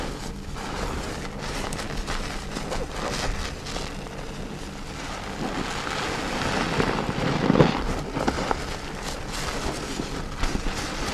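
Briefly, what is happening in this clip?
A very big car wash sponge soaked with detergent being squeezed over and over.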